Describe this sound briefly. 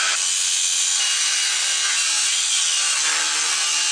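Angle grinder with a thin cut-off wheel cutting through a metal strip: a loud, steady grinding screech over the motor's whine.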